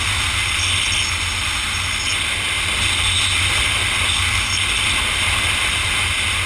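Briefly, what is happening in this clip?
Motorcycle cruising along a road.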